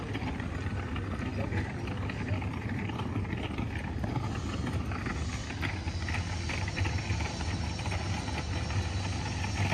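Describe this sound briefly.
Busy city street.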